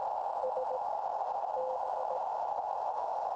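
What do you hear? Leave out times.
A weak Morse code signal on a shortwave amateur radio receiver: a faint keyed tone in dots and dashes under steady band hiss through a narrow CW filter.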